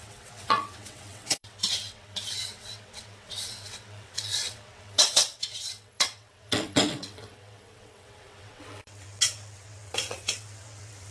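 Metal spatula scraping and clanking against a wok, in irregular strokes, as fried noodles are scooped out onto a plate. A steady low hum runs underneath.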